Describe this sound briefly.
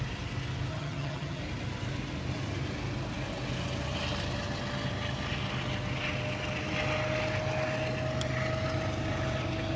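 Amtrak P32AC-DM diesel locomotive engine running with a deep, steady rumble that slowly fades.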